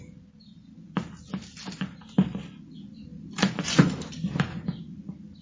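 Hand pruning shears snipping through dry, woody geranium stems: several sharp snips at irregular intervals, a few in quick succession.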